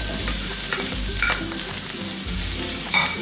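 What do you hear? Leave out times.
Garlic, ginger and red onion sautéing, sizzling in hot oil in a nonstick frying pan and stirred with a wooden spatula, with scattered clicks and knocks of the spatula on the pan.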